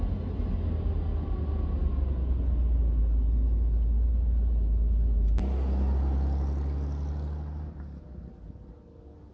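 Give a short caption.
1968 Camaro under way with a four-speed manual, heard from inside the cabin: a steady engine and road rumble.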